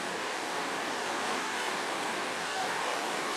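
Ocean surf breaking and washing up the sand: a steady rush of water.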